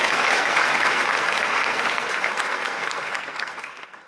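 Auditorium audience applauding at the end of a talk; the clapping dies away near the end.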